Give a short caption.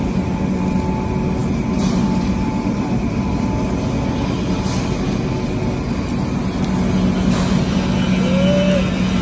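Steady industrial machinery drone with a constant low hum, the background noise of a working drydock.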